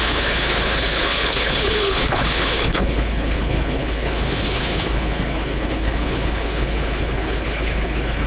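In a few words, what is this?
power window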